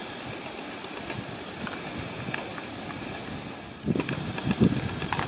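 Alpine ibex sparring: a few sharp knocks of horn on horn, about two and a half seconds in and twice more near the end, with dull low thumps of their bodies and hooves around the middle of the second half, over a steady outdoor hiss.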